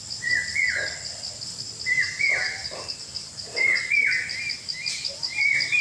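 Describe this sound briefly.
A steady, rapidly pulsing high insect trill.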